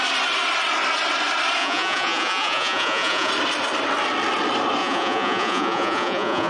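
Aermacchi MB-339 jet trainer's Viper turbojet running in a low, slow flyby, a loud steady jet noise whose tone slowly wavers up and down as the aircraft passes.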